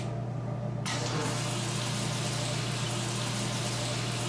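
Water rushing into a toilet tank as the supply valve is turned back on: a steady hiss starts suddenly about half a second in as the tank refills through its fill valve.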